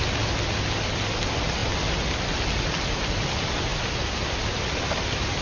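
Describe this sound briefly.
Steady, even noise like rain falling, with no distinct events.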